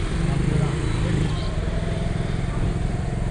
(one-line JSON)
{"title": "7-11朴子橋門市, Liujiao Township, Chiayi County - in the Square", "date": "2018-05-07 20:42:00", "description": "Square outside the convenience store, Bird call, Traffic sound\nBinaural recordings, Sony PCM D100+ Soundman OKM II", "latitude": "23.48", "longitude": "120.25", "altitude": "7", "timezone": "Asia/Taipei"}